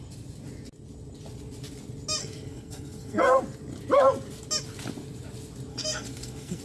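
A beagle gives two short, high-pitched yips less than a second apart, with a few brief clicks before and after.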